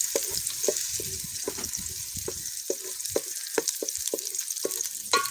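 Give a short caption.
Sliced onions sizzling in hot oil in a metal pot, the first stage of frying them brown.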